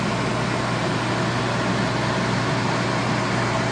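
1966 Admiral Royal 106 air conditioner running just after start-up, its fan blowing air out through the grille: a steady rush of air over a constant low hum.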